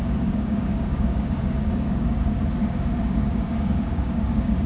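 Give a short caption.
Computer cooling fans running with a steady, even hum while the PC boots into Windows setup.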